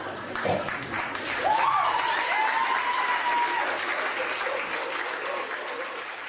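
Theatre audience applauding, with one voice calling out a long cheer about one and a half seconds in; the clapping dies away near the end.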